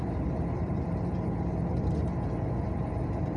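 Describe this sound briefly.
Steady engine and road noise of a vehicle driving along a highway: a constant low drone with no change in pace.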